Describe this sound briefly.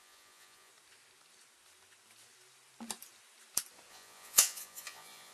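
Sporadic light clicks and taps from hot-gluing a cord end: a glue gun and twisted cord handled on a tabletop. About a dozen short clicks are spread out.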